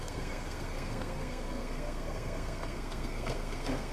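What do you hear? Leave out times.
A car's engine running low and its tyres rolling as it drives along and pulls up.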